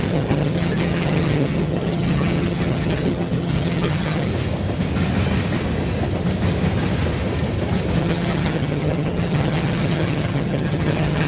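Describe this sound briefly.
Empty coal train's open-top steel coal cars rolling past: a steady rumble and rattle, with the wheels clacking over the track in a regular rhythm.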